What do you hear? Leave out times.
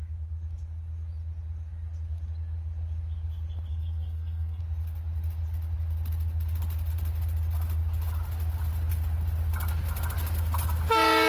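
Twin ALCO WDM3A diesel locomotives approach with a low engine drone that grows steadily louder.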